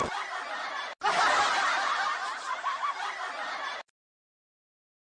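Several people laughing and chuckling together, cut off abruptly after about four seconds into dead silence, with a brief dropout about a second in.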